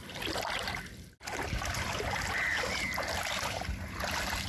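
Shallow lagoon water trickling and sloshing around a small wooden outrigger canoe as the boatman moves in the water beside it, with a brief complete gap about one and a half seconds in.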